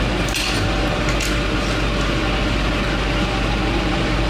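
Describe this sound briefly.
A few light clicks and taps as a tool and fingers handle the open plastic base and circuit board of a rechargeable table fan, over a steady low hum.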